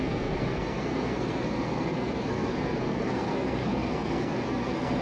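Steady mechanical drone with a constant low hum from a passenger train standing idle at a station platform.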